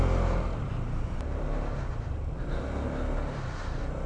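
Honda ADV scooter engine running steadily while riding, with wind rush over the microphone.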